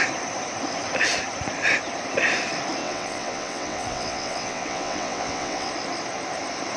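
Steady rushing of a fast-flowing, flood-swollen muddy river running bank-full after heavy rain. A few short sharp sounds come in the first two and a half seconds, and faint insect chirping sits underneath.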